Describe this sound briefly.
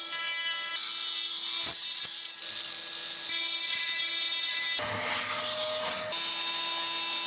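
Power tool with a diamond-grit tile bit cutting through ceramic wall tile: a steady, fairly quiet whine, heard in several short sections that change abruptly.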